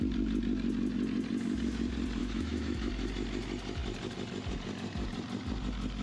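2006 Suzuki GSX-R1000's inline-four engine idling steadily through a Yoshimura aftermarket exhaust.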